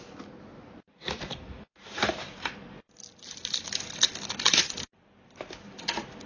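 Plastic packaging being unwrapped by hand: crinkling and tearing of plastic film with small clicks of handled plastic parts. It comes in several short bursts that cut off suddenly.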